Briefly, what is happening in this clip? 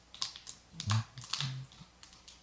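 Thin plastic water bottle being bent by hand, its cut strips folded back into fins, giving faint, irregular crinkles and clicks.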